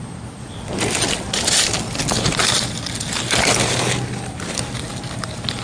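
Rustling and crinkling, loudest from about one to four seconds in, then a few faint clicks.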